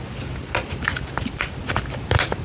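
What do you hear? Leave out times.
Bubbles of a silicone pop-it fidget toy pressed one after another.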